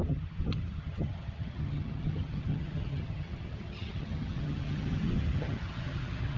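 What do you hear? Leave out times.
Wind buffeting an action camera's microphone in irregular gusts.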